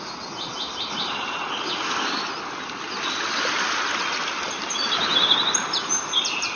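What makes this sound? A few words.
birds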